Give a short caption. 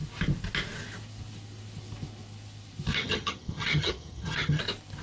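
Kitchen knife chopping peeled potatoes into cubes on a cutting board: irregular runs of sharp taps.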